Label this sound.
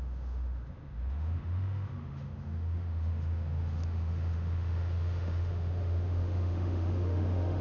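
engine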